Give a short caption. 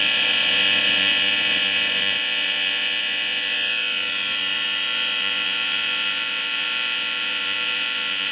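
AC TIG welding arc on quarter-inch aluminum plate, from a Canaweld TIG AC/DC 201 Pulse D set to 100 Hz AC frequency: a steady, continuous electric buzz of the arc as the bead is run.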